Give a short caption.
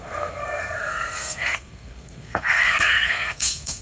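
Cleaver slicing raw chicken breast on a wooden cutting board.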